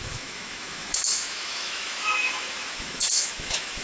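A few computer mouse clicks over faint microphone hiss: one about a second in and a quick pair near three seconds.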